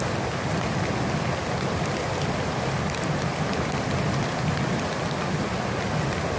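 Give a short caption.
Light, steady rain, with scattered sharp ticks of single drops.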